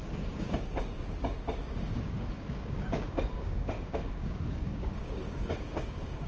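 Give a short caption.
Amtrak train of an electric locomotive and stainless-steel coaches passing at speed: a steady rumble with a dense run of clicks from the wheels.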